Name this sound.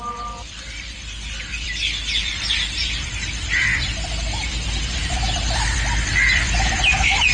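birds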